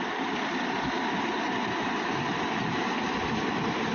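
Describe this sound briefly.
Diesel engines of heavy Scania dump trucks running as the trucks drive past one after another.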